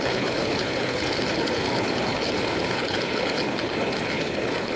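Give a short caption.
Buell 1125R sport motorcycle riding at road speed.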